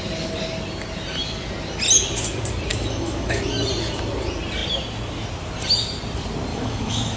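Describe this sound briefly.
Wild birds chirping on and off, with a steady low rumble underneath and a few light clicks.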